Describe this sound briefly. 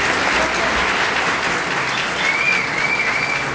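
Audience applauding after a piece ends, with a few voices calling out over the clapping.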